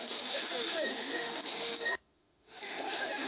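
A crowd of many people talking at once, with a few sharp clicks among the voices. The sound cuts out almost completely for about half a second a little after the middle, then fades back in.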